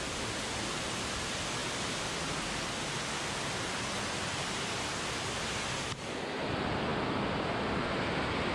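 Steady rush of a waterfall and the river water cascading over rocks below it. About five and a half seconds in, the sound shifts abruptly to a duller, fuller rush with less hiss.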